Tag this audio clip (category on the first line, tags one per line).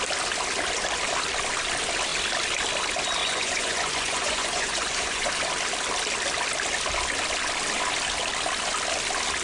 Soundscapes > Nature
birds
field-recording
forest
nature
waterfall
woodland
woods